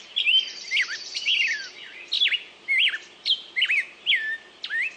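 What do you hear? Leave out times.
Small songbirds chirping in a dense, continuous stream of short downward-sweeping chirps.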